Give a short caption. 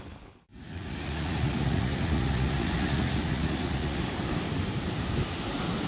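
Rough storm surf breaking and surging over rocks against a harbour wall, with wind buffeting the microphone as a steady low rumble.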